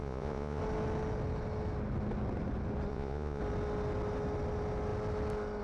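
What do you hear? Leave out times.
Kawasaki ZX-9R inline-four engine running at cruising speed, with heavy wind rush on the microphone.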